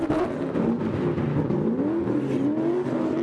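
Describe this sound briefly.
Two drift cars sliding in tandem, one of them a Nissan S13 with a 750 hp turbocharged LS V8: the engines rev up and down over and over as the throttle is worked. Under the engines runs a constant hiss of spinning, smoking tyres.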